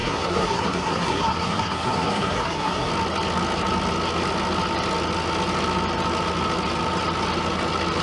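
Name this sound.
milling machine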